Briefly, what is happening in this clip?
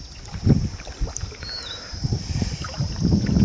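Water sloshing and swirling around the legs of an angler wading waist-deep while playing a carp, swelling and fading in long waves.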